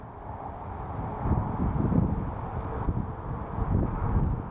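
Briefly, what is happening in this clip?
Unlimited hydroplane's gas-turbine engine running at racing speed on the water: a steady roar with a whine that builds as the boat comes closer.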